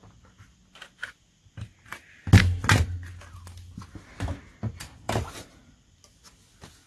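A hand stapler pressed down once with a loud clunk about two seconds in, fastening a paper tab to a journal page, followed by a few lighter knocks and clicks as the stapler and paper are handled on the table.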